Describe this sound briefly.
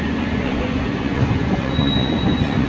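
Cargo boat's engine running with a steady low drone while the boat manoeuvres.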